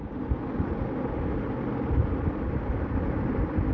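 Steady background rumble and hiss, heaviest in the low end, with no distinct events.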